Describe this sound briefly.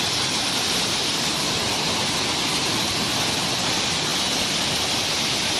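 Floodwater discharging through a concrete dam's spillway: a steady, loud rush of water.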